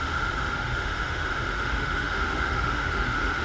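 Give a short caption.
Steady rush of water from a FlowRider sheet-wave machine, a thin sheet of pumped water pouring up over the padded ride surface without letting up.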